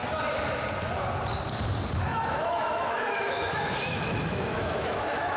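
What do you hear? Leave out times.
Futsal play in an echoing indoor sports hall: a ball kicked and bouncing on the wooden court, with voices shouting and calling throughout.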